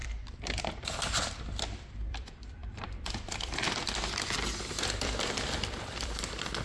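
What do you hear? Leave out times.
Rustling and crinkling handling noise with scattered clicks over a low steady hum.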